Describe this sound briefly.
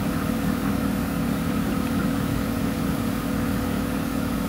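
Steady low hum with a faint higher tone above it, unchanging throughout: background machine or electrical hum in a small room.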